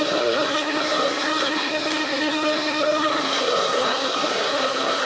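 Loud, steady whirring noise with a few humming tones running underneath, unbroken throughout, typical of a running motor or appliance.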